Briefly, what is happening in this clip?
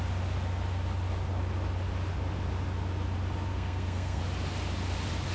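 Inboard engine of a 1997 Albin 34 motor cruiser running steadily underway: a constant low drone, with the rush of water and wind along the hull.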